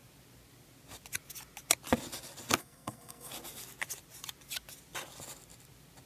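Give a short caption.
Paper raffle tickets being handled by fingers, picked up, flipped over and set down on a tabletop: faint scattered light clicks and short paper rustles in several small clusters.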